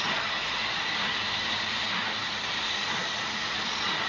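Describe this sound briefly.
Train running on the rails: a steady noise of wheels and rolling stock, without a break.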